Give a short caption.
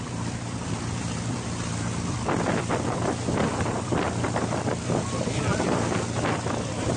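Passenger boat's engine running steadily with a low hum.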